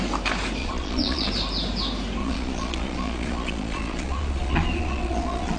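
A small bird chirping: a quick run of about six short falling chirps about half a second in, over a short note repeated roughly three times a second. A few light clicks and crinkles come from fingers picking at fried fish on a foil plate.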